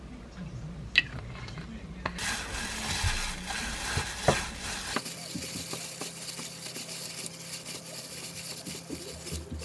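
Hand in a thin plastic kitchen glove tossing shredded green onion with seasoning sauce in a glass bowl: plastic rustling and wet squishing of the dressed onion, starting about two and a half seconds in.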